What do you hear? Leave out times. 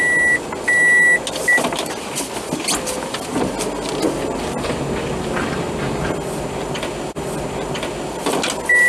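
Car idling while being parked.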